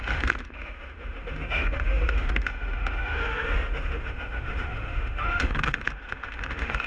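Traxxas Stampede RC truck driving fast over gravel with a GoPro on its front: the motor's whine rises and falls with the throttle over a heavy low rumble, and gravel clicks and pings off the chassis.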